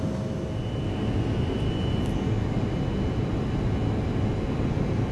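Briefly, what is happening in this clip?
Steady rumble of engines and rushing air inside an airliner's cabin in flight.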